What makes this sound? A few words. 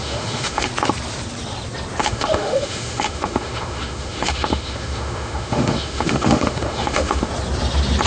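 ambience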